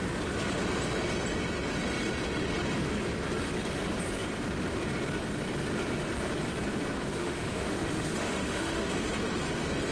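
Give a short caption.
Freight train boxcars rolling steadily past, steel wheels clacking over the rail joints above a continuous loud rumble.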